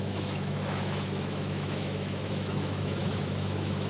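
Canal tour boat's motor running with a steady low hum, over the rush of water around the hull.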